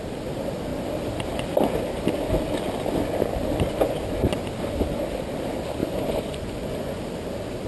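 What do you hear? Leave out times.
Mountain bike rolling through a grassy meadow track: a steady low swish of tyres through grass, broken by scattered knocks and rattles from the bike over bumps.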